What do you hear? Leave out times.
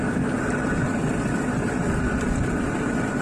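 Marinated chicken pieces sizzling steadily in hot oil in a pan as they are lightly browned, with a few sharp clicks of metal tongs against the pan.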